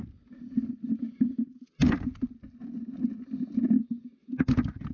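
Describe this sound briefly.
Green-husked black walnuts dropped by the handful onto a camera lying in a bucket.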